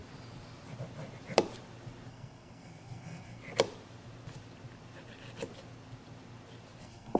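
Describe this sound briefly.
Kitchen knife cutting bamboo shoots on a cutting board: a few scattered knocks.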